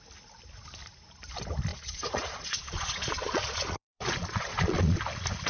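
Legs wading through shallow river water, splashing and sloshing irregularly with each step, starting about one and a half seconds in after a faint opening.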